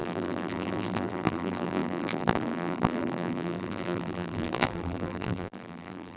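A steady machine hum in a small hard-walled room, with scattered sharp clicks and knocks over it. The hum cuts off sharply about five and a half seconds in, leaving a quieter room tone.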